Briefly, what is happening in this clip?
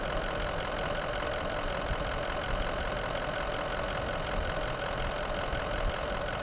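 Diesel truck engine running steadily.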